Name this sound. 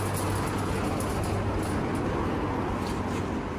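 car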